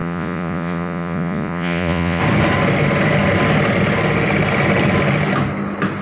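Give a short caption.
Electric sewing machine stitching in two runs.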